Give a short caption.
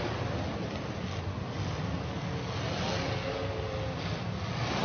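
Several full-size demolition derby cars' engines running together in a steady rumble.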